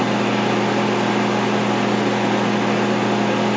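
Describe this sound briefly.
LG microwave oven running, a steady low hum from its transformer and fan as it heats a bag of popcorn. No kernels are popping yet.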